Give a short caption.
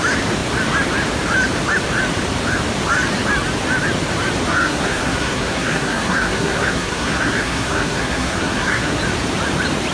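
Chorus of many roosting waterbirds, egrets, herons and Asian openbill storks, calling from a colony in the treetops.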